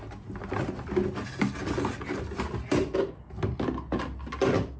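Nested plastic food storage containers with snap-lock lids clattering and knocking together as they are lifted out of a cardboard box, with cardboard rustling; a series of sharp knocks, the loudest about three seconds in and two close together near the end.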